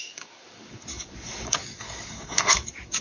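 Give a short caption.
Charge-rate dial on a FOSSiBOT F2400 portable power station being turned by hand, giving a series of sharp separate clicks.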